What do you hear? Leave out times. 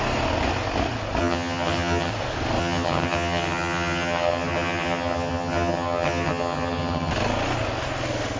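Yamaha Raptor 700R ATV's single-cylinder engine, fitted with a Monster aftermarket exhaust, running under load on a trail ride, its revs rising and falling as the throttle is worked, with the machine rattling over rough ground.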